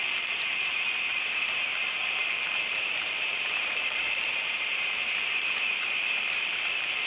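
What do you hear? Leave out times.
HO scale model freight cars rolling past on the track, their wheels making a steady high-pitched whir with many small rapid clicks over the rail joints.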